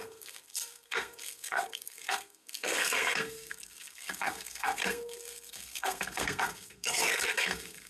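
A metal spoon stirring and tossing rice noodles with prawns and vegetables in a pot, knocking and scraping against the pot with irregular clacks about one or two a second, some followed by a short ringing of the pot, over the sizzle of the food frying.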